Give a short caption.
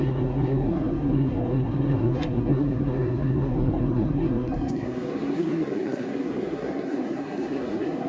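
Steady in-flight cabin noise of a Boeing 747-400 on descent: engine and airflow noise with a constant low hum.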